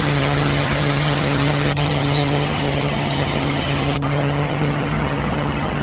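Shallow mountain stream rushing over rocks: a steady hiss and wash of fast water, with a low steady hum underneath.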